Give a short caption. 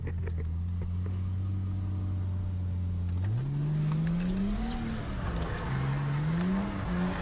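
Nissan R33 Skyline's straight-six engine, heard from inside the car while it is driven hard.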